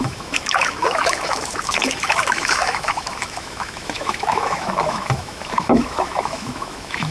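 Canoe paddling: irregular splashing and dripping of water from paddle strokes, with one sharp knock, the loudest sound, about six seconds in.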